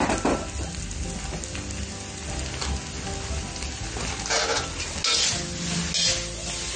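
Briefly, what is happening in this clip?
Wet noodles and vegetables sizzling in a steel wok while a metal spatula stirs and scrapes them.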